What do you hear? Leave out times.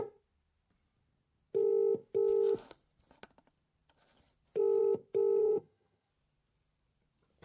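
British telephone ringback tone heard through a phone's speaker.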